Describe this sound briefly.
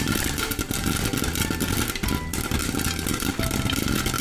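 Popcorn kernels popping in hot oil in a lidded pan, a dense, rapid stream of pops over the sizzle of the oil.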